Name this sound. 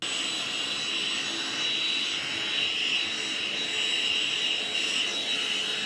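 vacuum cleaner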